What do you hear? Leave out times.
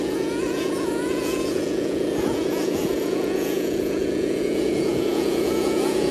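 Radio-controlled dump truck's motor and drivetrain running steadily as it climbs a dirt slope under a load of rock, with faint voices in the background.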